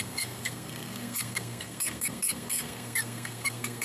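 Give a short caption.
Mouse squeaking as a grass snake swallows it: short, high-pitched squeaks in quick runs of several at a time, repeated on and off.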